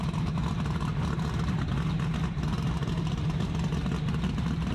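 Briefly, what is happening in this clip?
Drag race cars' engines, a twin-turbo Mustang and a '55 Chevy, running loud on the starting line. The sound changes abruptly several times as the shots are cut together.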